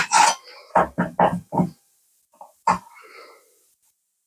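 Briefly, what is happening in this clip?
Hacksaw cutting a groove into a G10 fibreglass slingshot frame.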